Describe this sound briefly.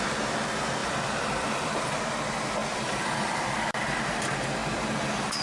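A few clattering knocks.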